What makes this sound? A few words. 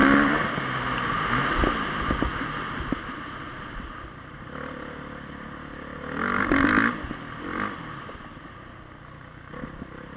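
dirt bike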